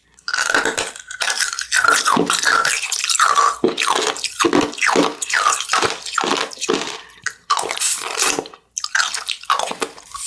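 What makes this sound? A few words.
rock candy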